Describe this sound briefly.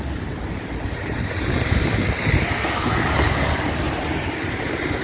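Street traffic noise with wind buffeting the microphone.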